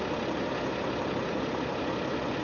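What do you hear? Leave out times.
Vehicle engine and road noise as it drives slowly, steady.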